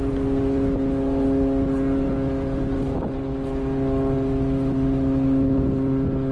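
Ship's horn sounding one long steady blast, with a second, lower note joining about three seconds in, over a low rumble.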